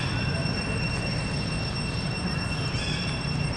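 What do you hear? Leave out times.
Outdoor forest ambience: a steady high insect drone over a low rumble, with four or five short, high animal calls scattered through it.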